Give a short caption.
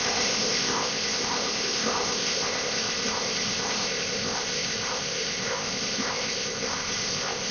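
Peppercorn A1 steam locomotive 60163 Tornado standing, with a steady loud hiss of escaping steam over a low steady hum.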